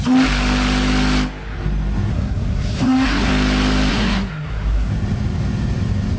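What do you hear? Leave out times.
Home-built steel organ-pipe steam whistle with an 8-inch by 72-inch bell, sounding a very deep bass note low enough to be felt as much as heard. It gives two short blasts.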